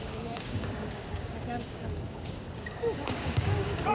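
Badminton racket hitting a shuttlecock during a rally, with a sharp crack about three seconds in and lighter clicks around it, over the voices of an arena crowd.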